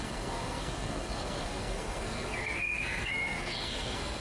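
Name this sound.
songbird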